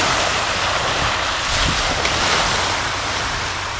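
Small waves washing onto a Lake Michigan beach, with wind buffeting the microphone.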